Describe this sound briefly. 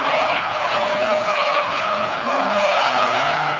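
Two drift cars in a tandem run. Their engines rise and fall in pitch with the throttle while the tyres squeal and skid through the slide.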